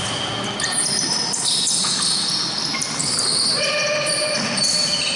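Basketball game on a wooden court: sneakers squeak over and over, short high squeals overlapping, and the ball thuds now and then, echoing in a large gym hall.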